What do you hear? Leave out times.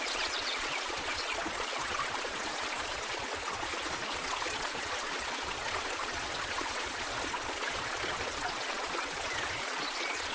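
A stream running steadily, an even rush of flowing water.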